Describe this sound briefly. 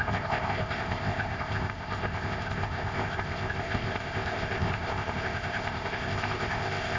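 Race car engine heard from inside the cockpit, running hard and steady at racing speed, with road and wind noise.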